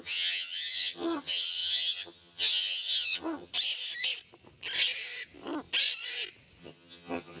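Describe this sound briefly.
Large flying foxes (kalong kebo, the giant kaluang fruit bat) screeching and squabbling: harsh, high-pitched calls in rapid overlapping bouts, broken by short gaps over and over. The recording is a lure call for these bats.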